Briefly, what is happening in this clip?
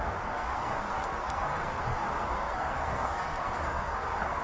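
Small twig fire in a titanium wood stove, freshly lit with wood wool, giving sparse sharp crackles and pops over a steady rushing hiss of background noise.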